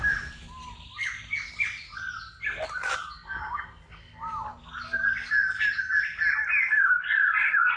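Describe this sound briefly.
Birds chirping.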